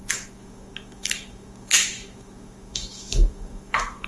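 A few separate sharp clicks and taps of plastic markers being handled, set down and picked up, the sharpest about two seconds in.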